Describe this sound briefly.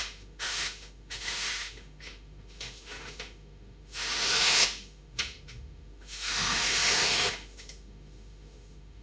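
Freshly sharpened Takamura Chromax knife slicing through a glossy paper flyer, a paper-cutting sharpness test.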